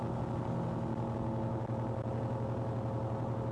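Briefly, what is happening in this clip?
Sea Ray 240 Sundeck's MerCruiser 350 MAG MPI V8 running hard through open Captain's Call exhaust.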